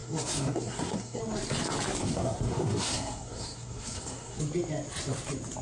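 Footsteps crunching and knocking over plaster and wood debris on a littered floor: a run of irregular clicks and knocks in the first half, with faint low voices.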